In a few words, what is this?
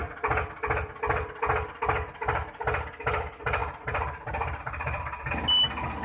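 tractor engine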